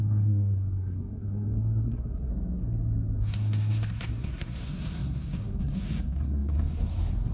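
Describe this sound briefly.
Steady low rumble of a car, heard from inside the cabin, with a few spells of paper rustling and some light clicks and handling noises while a patty is eaten from its paper bag.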